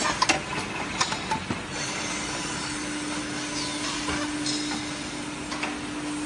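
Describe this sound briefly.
Automatic melamine tableware edge-grinding machine running: a steady hum under continuous mechanical noise, with scattered sharp clicks and knocks.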